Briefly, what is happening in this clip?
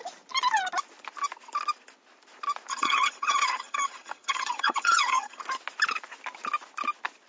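Orange rope being unknotted and pulled through the lacing of a prop kotsuzumi: irregular rustling and clicking, with short, high squeaks as rope rubs against rope.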